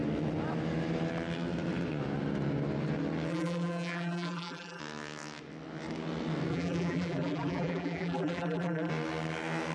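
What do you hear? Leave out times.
Racing sport motorcycles running at high revs, their engine pitch repeatedly rising and falling through the gears as the bikes go past.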